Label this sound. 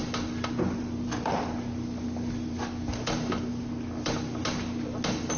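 clicks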